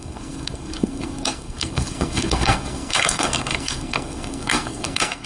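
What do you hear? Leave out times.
Irregular plastic clicks, taps and knocks of an HP Mini 210 netbook's battery being worked into its bay by hand over several fumbling tries.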